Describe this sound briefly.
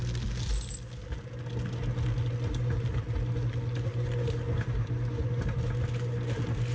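Electric stand mixer running steadily on low, its paddle attachment beating thick chocolate chip cookie dough in a steel bowl.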